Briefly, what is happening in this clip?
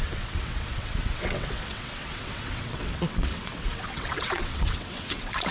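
Wind buffeting the microphone as a low rumble, with scattered knocks and shuffling on a fishing boat's deck.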